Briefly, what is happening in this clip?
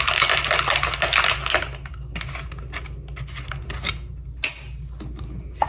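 Stainless steel cocktail shaker shaken hard.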